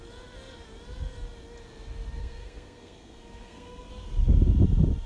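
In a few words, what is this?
wind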